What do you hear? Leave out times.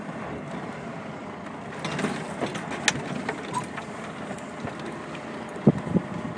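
Cab of a Volvo 660 truck with its engine running steadily.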